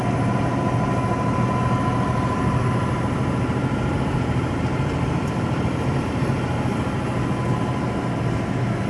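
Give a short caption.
Steady engine drone and road noise inside a semi truck's cab while cruising, with a low hum and a faint steady whine.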